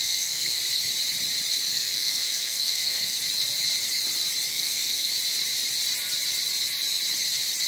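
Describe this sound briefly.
Chorus of insects making a steady, unbroken high-pitched buzz.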